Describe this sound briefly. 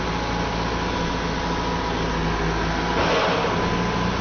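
Toyota forklift running steadily with a low hum and a higher steady whine while its hydraulic paper roll clamp rotates a large paper roll.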